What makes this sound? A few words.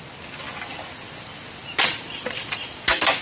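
water pouring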